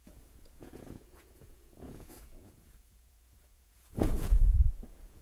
Person falling down onto a couch